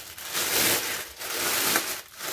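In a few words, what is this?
plastic bag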